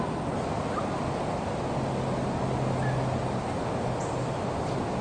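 Steady outdoor background noise: a low mechanical hum that drops a little in pitch partway through, with a few faint bird chirps.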